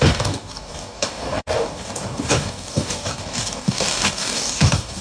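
A hard-shell suitcase being tipped and handled on a tiled floor: several irregular knocks and clatters from the shell and its spinner wheels.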